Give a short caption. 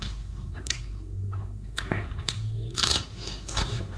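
A person eating curry and roti by hand: steady chewing and biting with many small mouth clicks, broken by a few sharp crunches.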